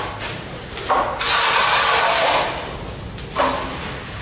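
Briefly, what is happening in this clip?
Plastering float scraping joint compound across a wall in repeated strokes.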